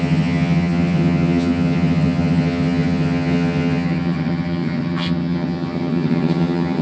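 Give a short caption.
Kenworth K108 truck's diesel engine with sports mufflers, heard from inside the cab while driving.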